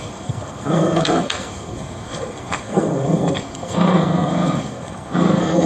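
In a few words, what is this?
dog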